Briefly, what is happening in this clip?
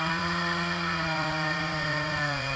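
Stihl MS 170 chainsaw, a 30 cc two-stroke, running at full throttle while cutting a mulberry log, its pitch sagging a little under load.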